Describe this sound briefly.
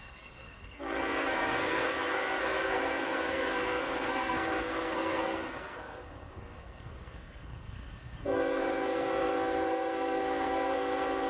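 Approaching diesel locomotive's multi-chime air horn blowing two long blasts, a short one and a long held one, the pattern sounded for a road crossing.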